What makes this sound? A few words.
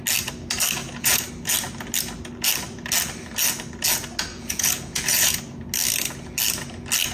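ratchet driver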